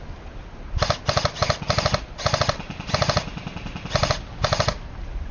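Airsoft rifle firing on full auto in about eight short bursts, starting about half a second in: a fast rattling whirr with a buzzing tone in each burst.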